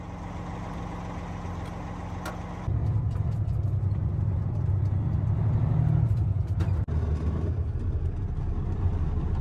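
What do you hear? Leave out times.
Truck engine running, heard from inside the cab while the truck drives.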